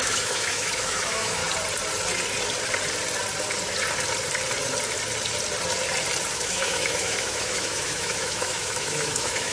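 Climbing perch frying in oil in a nonstick pan, a steady sizzle. A light clink of a metal pot lid being set down just after the start.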